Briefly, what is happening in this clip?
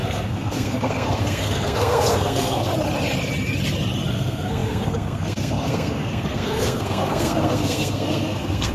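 HSP 94701 Wolverine Pro 1/10 RC monster truck driving on a wet court. Its brushless motor whine rises and falls as it speeds up and slows, over a steady hiss of tyres on wet pavement, with a few sharp clicks.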